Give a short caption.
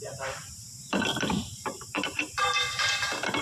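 Irregular metallic clicks and knocks of steering parts being worked as a tie rod end is fitted into the steering knuckle arm on a Case 580M backhoe's front axle.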